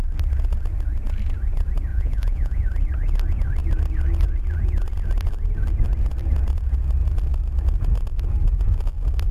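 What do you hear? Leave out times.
Road and engine noise of a moving car heard from inside the cabin through a dashcam microphone: a steady, loud low rumble.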